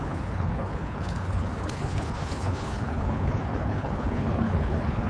20211010 RiuBesòsCarrerVilella Traffic Birds Noisy Complex
Urban Ambience Recording at Besòs River by Ronda Litoral, at the Vilella Street crossing, Barcelona, October 2021. Using a Zoom H-1 Recorder.
Traffic, Complex, Birds, Noisy